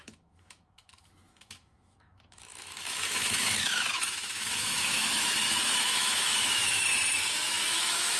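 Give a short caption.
Corded electric drill boring into the steel bearing retaining ring on a rear axle shaft.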